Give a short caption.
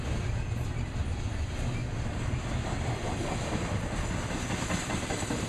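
Long double-stack intermodal freight train passing.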